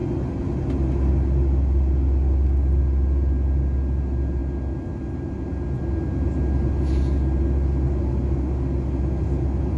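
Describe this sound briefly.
Boeing 737 passenger cabin in flight: the steady low rumble of the engines and the air rushing past the fuselage, with a faint, thin, steady high tone above it.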